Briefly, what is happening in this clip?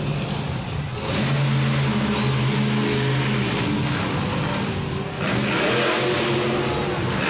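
Grave Digger monster truck's supercharged V8 engine revving up and down repeatedly as the truck drives.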